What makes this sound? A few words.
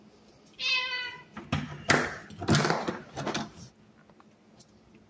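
cat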